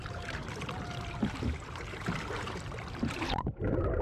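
River water splashing and sloshing right against an action camera held at the waterline beside a rowboat. About three and a half seconds in, the camera goes under: the sound cuts to a muffled, louder underwater rumble with bubbling.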